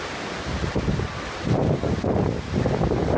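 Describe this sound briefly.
Ocean surf breaking on a rocky shore, a continuous wash, with wind buffeting the microphone in gusts.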